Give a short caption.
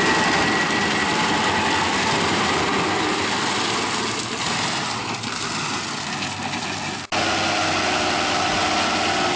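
Large tractor's diesel engine running steadily under load.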